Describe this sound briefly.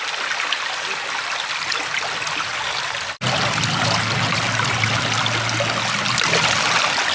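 Shallow stream running and trickling over rocks, heard in a few cut-together stretches that fade to a quieter flow.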